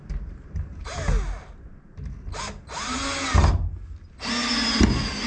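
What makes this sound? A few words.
power tool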